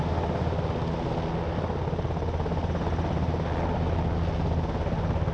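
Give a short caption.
Two NH90 tactical transport helicopters hovering and flying low at close range: loud, steady rotor and engine noise with a deep, even rotor beat.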